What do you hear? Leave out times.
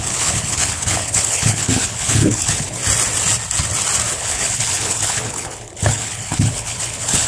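Chunks of raw potato, carrot and green beans set down one by one in a glass baking dish: irregular soft knocks and taps, with the rustle of a plastic food glove, over a steady faint hiss.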